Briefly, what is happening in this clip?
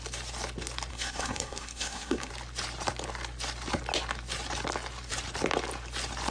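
Slime being squeezed, pressed and folded by hand, giving off crackling, popping clicks as air pockets burst. The clicks come in three louder spells.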